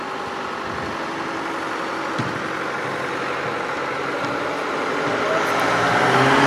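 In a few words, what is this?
van engine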